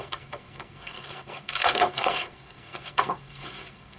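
Patterned cardstock rustling and tapping as it is handled, with a loud cluster of sharp crunching clicks from a craft paper punch cutting through it about two seconds in.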